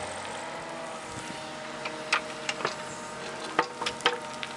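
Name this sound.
excavator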